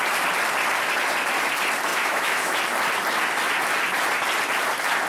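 Steady applause from a group of people clapping their hands.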